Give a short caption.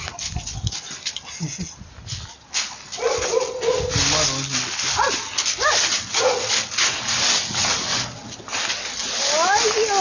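A young American pit bull terrier gives short barks and whines in separate bursts.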